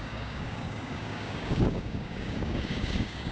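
Wind buffeting the microphone in gusts, the strongest about one and a half seconds in and more a second later, over a low steady rumble from a distant airliner's jet engines at taxi power.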